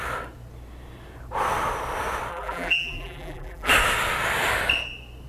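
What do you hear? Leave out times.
A woman's forceful breaths during a core exercise.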